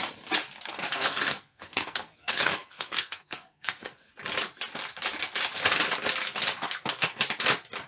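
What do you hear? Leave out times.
Crinkly plastic food packaging being handled in the hands, a dense crackling run with a few short pauses.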